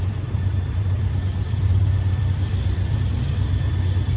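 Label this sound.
diesel locomotive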